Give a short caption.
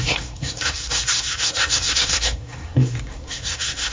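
Small round ink blending tool rubbed in quick, short strokes over the edges of coffee-dyed paper, dabbing on Black Soot distress ink: a faint, repeated scuffing, with about three soft knocks among the strokes.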